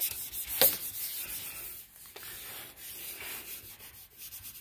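A handheld dry-erase eraser wiping across a whiteboard, a continuous scrubbing rub, with one sharp knock about half a second in.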